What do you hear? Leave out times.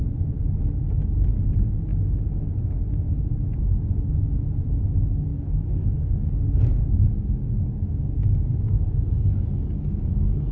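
Steady low rumble of a car driving at low speed, its engine and tyre noise heard from inside the cabin, with a few faint knocks.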